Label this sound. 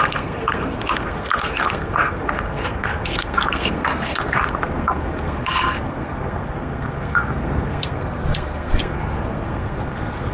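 spoon and mug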